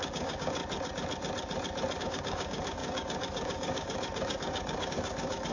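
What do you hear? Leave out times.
Computerized embroidery machine starting up and stitching out a fill at speed.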